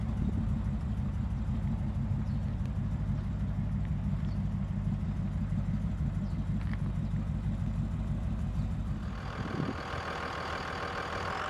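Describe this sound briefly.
Pickup truck engine idling with a steady low rumble.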